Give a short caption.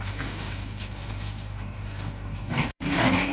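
JCB 3DX backhoe loader's diesel engine running steadily while its bucket scrapes and knocks against soil and stones while digging in the trench.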